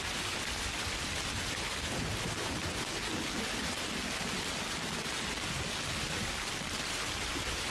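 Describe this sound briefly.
Steady rain falling, an even hiss throughout.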